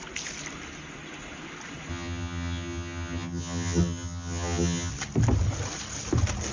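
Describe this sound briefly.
Water splashing and sloshing in large plastic tubs as a sea otter and a black bear play in them, with several sharp, loud splashes and knocks against the tub.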